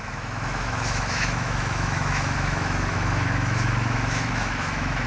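A vehicle engine running steadily with a low hum that swells over the first second and then holds, with a few faint light ticks over it.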